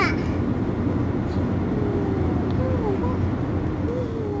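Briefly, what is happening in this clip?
Steady low rumble of a moving car's cabin, with a small child's voice making soft, scattered vocal sounds.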